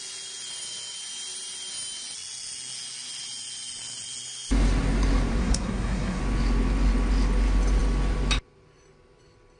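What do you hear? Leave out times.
Angle grinder with a cut-off disc cutting through a steel bar held in a vise: a high hissing whine.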